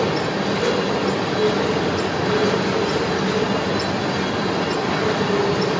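Freight train of loaded oil tank cars rolling past: a steady rumble of steel wheels on the rails, with a wavering wheel squeal that comes and goes.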